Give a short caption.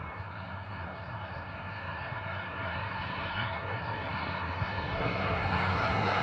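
Boeing 737-700 airliner's CFM56 turbofans on final approach, passing low overhead.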